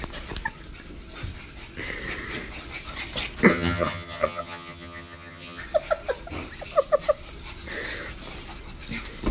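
A pug whimpering in short, high whines, with a quick run of them about five and a half to seven seconds in. There is a sharp thump about three and a half seconds in.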